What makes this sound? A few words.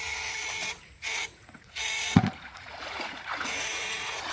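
electrofishing rig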